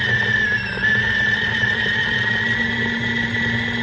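Electric mini food chopper's motor running steadily with a high whine as its blade blitzes a thick marinade, the pitch dipping briefly about a second in and then edging slightly higher.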